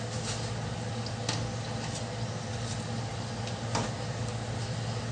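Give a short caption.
Scattered clinks and knocks of kitchen utensils and containers.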